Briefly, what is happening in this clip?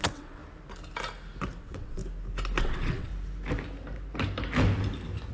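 Metal rear-door latch on a tricycle ambulance's box body being worked, with keys jangling on the handle and a run of sharp clicks and knocks.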